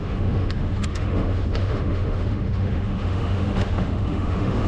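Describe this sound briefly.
Wind buffeting the microphone of a mountain bike riding fast along dirt singletrack: a steady low rush, with the tyres rolling over the dirt underneath.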